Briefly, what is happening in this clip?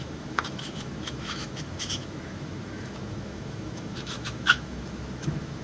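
A thin metal pick scraping and prying pressed eyeshadow out of the pans of a compact palette: scattered short scratches and clicks.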